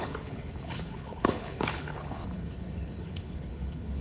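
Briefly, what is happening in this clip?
Tennis ball hit by rackets and bouncing on a hard court.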